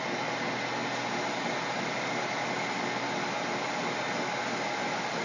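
Technogym Run XT treadmill running, its motor and belt giving a steady whir with faint, even whining tones.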